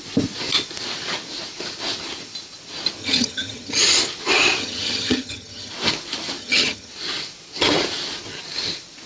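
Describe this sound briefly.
Leather jacket rustling and hands brushing and knocking together while signing.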